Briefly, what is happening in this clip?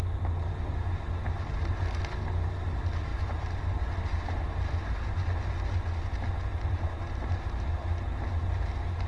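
Steady low rumble of a car driving on a rain-soaked road, heard from inside the cabin, with an even hiss of tyres on wet pavement and rain over it.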